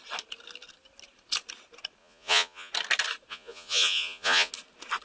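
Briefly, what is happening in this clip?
Scattered clicks and scrapes of small metal and plastic computer parts being handled at a workbench: a screwdriver working a screw out of a PC motherboard, and a loosened part lifted off and turned in the hand.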